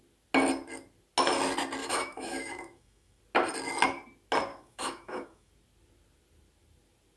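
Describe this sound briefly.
A ceramic tea scoop rubs and scrapes against a clay kyusu teapot in a series of short strokes with a faint ring.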